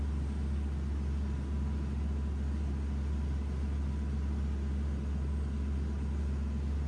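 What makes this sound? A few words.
boat engine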